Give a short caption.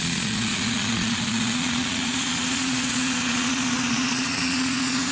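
Tractor engine pulling hard under load at a tractor pull.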